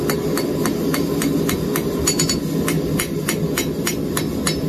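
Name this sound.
hammer on anvil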